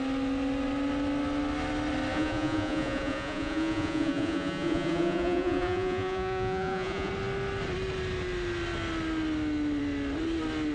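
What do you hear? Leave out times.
Sportbike inline-four engine running at high revs. Its pitch climbs slowly and falls back several times as the throttle is worked, with a few sharp breaks in the pitch along the way.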